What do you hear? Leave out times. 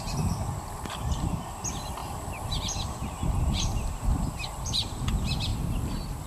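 Many short, scattered bird chirps and calls from mangrove trees.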